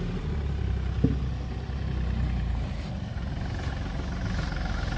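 Mahindra Bolero SUV's engine running steadily at low revs, with one short sharp knock about a second in.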